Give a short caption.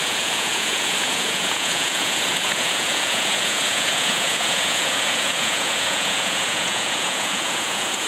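Rain-swollen brook rushing and splashing down rocky cascades, a steady sound of falling water.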